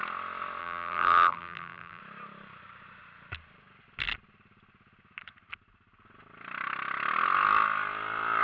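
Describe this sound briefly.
Xinling 250 cc off-road buggy heard from the driver's seat, its engine revving up hard in repeated surges.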